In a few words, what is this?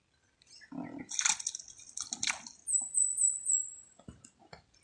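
bird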